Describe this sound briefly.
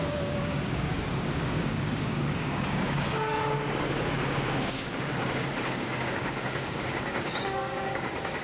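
Intercity passenger trains passing close by, several in turn: a steady low rumble of the diesel locomotive's engine and the coaches' wheels running over the rails.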